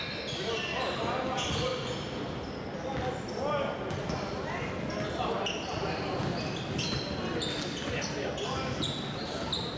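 Basketball bouncing on a hardwood gym floor during a game, with sneakers squeaking and players' indistinct shouts, all echoing in a large gym.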